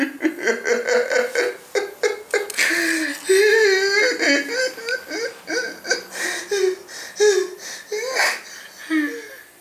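A man laughing in rapid, even bursts for about three seconds, then in longer wavering cries and more widely spaced bursts, the laughter strained and close to sobbing.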